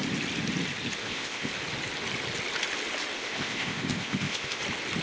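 River water rushing steadily over rocks in a shallow, riffled run.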